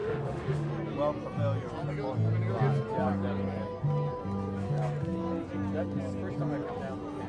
neoscenes: fiddlers at pancake breakfast
AZ, USA